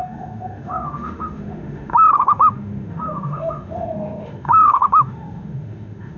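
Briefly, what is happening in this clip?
Zebra doves cooing.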